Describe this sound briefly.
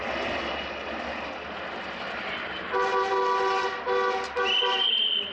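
Road traffic at a level crossing, a heavy truck's engine running as it crosses.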